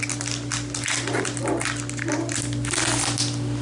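Plastic wrapper of a trading card pack crinkling and crackling as it is torn open by hand, in a run of short sharp crackles. The sharpest come about a second in and around three seconds in.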